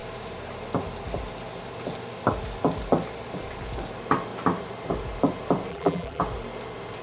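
Wooden spoon knocking and scraping against a stainless steel wok while stirring minced shallot and garlic, a string of irregular taps that come thickest in the middle, over a low steady sizzle of the aromatics frying in oil.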